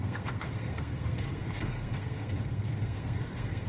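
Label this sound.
oil drain plug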